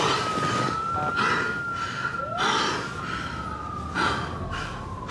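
A man's short gasping breaths, five of them about a second apart, over a single thin high tone that slowly sinks in pitch.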